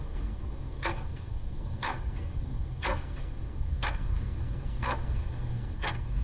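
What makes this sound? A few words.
clock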